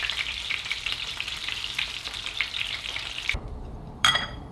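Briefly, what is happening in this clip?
Filled pastry rolls frying in shallow oil in a pan, their first frying, turned with chopsticks.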